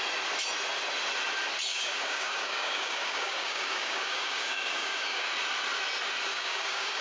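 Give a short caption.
Covered hopper cars of a CSX freight sand train rolling past.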